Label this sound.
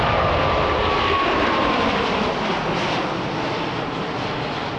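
jet airliner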